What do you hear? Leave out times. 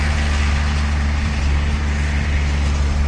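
New Holland tractor's diesel engine running steadily under load while pulling a Kverneland reversible plough through the soil.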